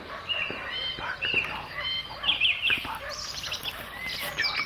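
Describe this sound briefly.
A pack of hunting dogs yelping and baying at a distance, many short overlapping calls over faint outdoor noise.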